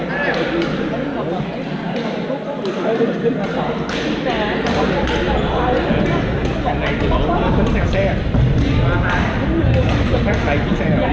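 Badminton rackets striking shuttlecocks in irregular sharp hits across several courts, over a steady babble of players' voices in a large sports hall.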